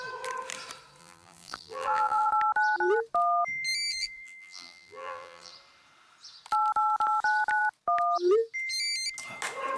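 Smartphone touch-tone keypad beeps: a quick run of two-tone dialing beeps ending in one long steady high beep, heard twice.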